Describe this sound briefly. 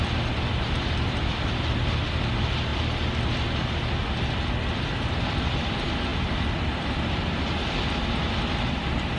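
Steady road noise inside a moving car's cabin at highway speed, a constant low rumble of tyres and engine that does not change.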